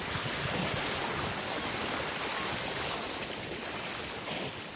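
Sea waves washing steadily, a continuous surf noise that fades out over the last second.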